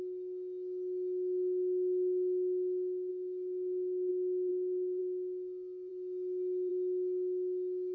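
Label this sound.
singing bowl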